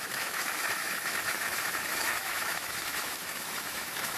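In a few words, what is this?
machine hum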